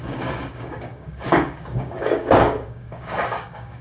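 Handling noises as fly-tying materials are fetched at the bench: a few short rustles and knocks, the loudest about two and a half seconds in, over a steady low hum.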